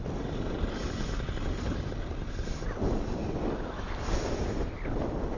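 Strong wind buffeting the microphone of a paramotor in flight: a loud, continuous rush that surges in gusts, with brighter hissing swells every second or two, over the steady noise of the paramotor's engine. The gusting comes from severe storm turbulence.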